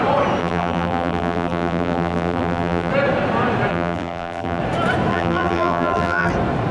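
Indistinct distant voices calling out over a steady background noise, with no clear words.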